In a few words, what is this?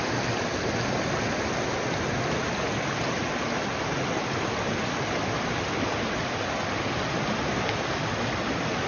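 running water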